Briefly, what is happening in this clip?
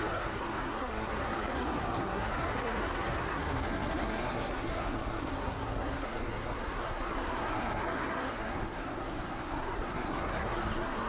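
Road traffic.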